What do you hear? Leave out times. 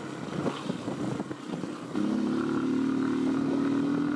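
Honda XR200 dirt bike's air-cooled single-cylinder four-stroke engine running while ridden, the throttle opening and closing.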